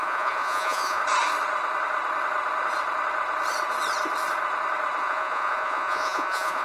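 Tamiya MFC-01 sound unit in a 1/14 Scania RC truck playing a steady diesel truck idle through its small speaker. Several short clicks and hisses are heard on top of it.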